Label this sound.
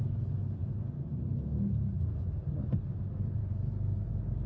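car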